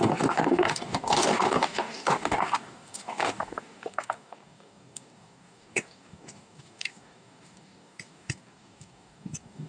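Gloved hands handling metal parts at an open Dana 35C rear differential. A run of crunchy scraping and rattling lasts about three seconds, followed by scattered light metallic clicks.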